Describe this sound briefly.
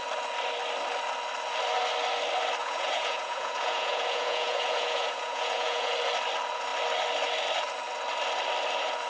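Wire wheel brush spinning in a drill press, scrubbing rust off a ball peen hammer head: a steady motor hum under a harsh scratching that swells and eases as the head is pressed and turned against the bristles.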